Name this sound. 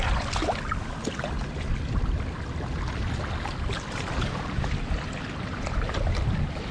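wind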